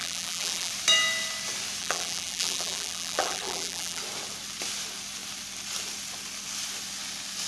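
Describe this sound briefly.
Poha (flattened rice with onions and spices) sizzling in a steel pan while a metal spoon stirs it, scraping and knocking against the pan.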